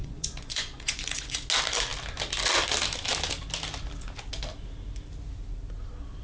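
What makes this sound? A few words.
foil wrapper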